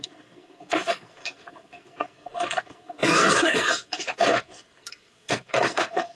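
A die-cutting machine run to cut a die through card: a series of sharp clicks and knocks, with a harsh noisy burst lasting under a second about three seconds in.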